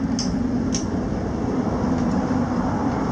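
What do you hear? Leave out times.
Ratchet torque wrench clicking in scattered sharp ticks as the handlebar stem bolts are tightened.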